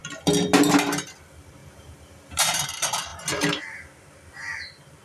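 Steel slotted spatula clanking and scraping against a stainless steel pot as fried murukku is tipped in: two clusters of metallic knocks with a short ring, about half a second in and about two and a half seconds in.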